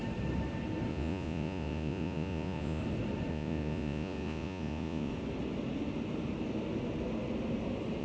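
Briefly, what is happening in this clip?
Steady hum of a stationary SMRT C151 metro train and its underground platform, with no train movement.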